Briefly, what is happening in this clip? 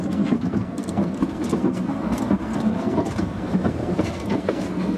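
Narrow-gauge (2 ft) passenger train running along the track: a steady rumble from the coach wheels on the rails, with many small clicks as they pass over rail joints and points.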